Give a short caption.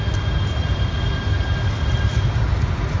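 E3 series Shinkansen train rolling slowly in on the tracks with a steady low rumble.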